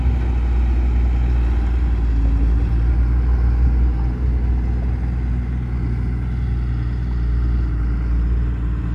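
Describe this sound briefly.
Tata tipper truck's diesel engine running steadily with a low drone.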